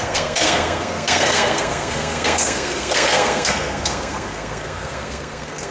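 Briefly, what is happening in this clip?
Steel mesh gate clanking and rattling as its latch is worked and it is swung open.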